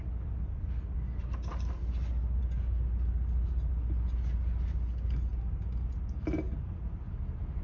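A steady low hum, with a few small clicks and taps as a soldering iron and solder wick are handled against an aluminium heat sink. The loudest tap comes about six and a half seconds in.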